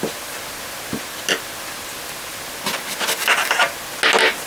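Kitchen knife cutting through an eggplant on a cutting board: a few faint knocks as the eggplant is handled, then a run of crisp cuts about three seconds in, and the loudest crunchy slice with the blade meeting the board near the end.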